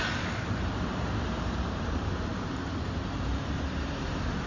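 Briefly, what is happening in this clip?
Street traffic: cars going by on the road.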